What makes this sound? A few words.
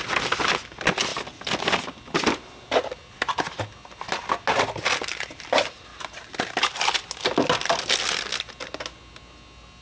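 paper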